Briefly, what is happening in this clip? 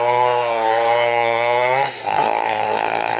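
Two-stroke chainsaw cutting through a sengon log. Its engine pitch sags and climbs as it works.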